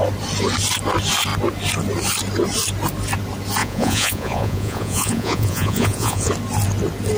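Fingers mixing and scooping fried rice on a plate: an irregular run of soft crackly rustles and small ticks, over a faint steady low hum.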